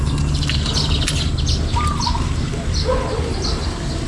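Birds chirping, with short high calls repeated several times and a couple of lower calls, over a steady low rumble.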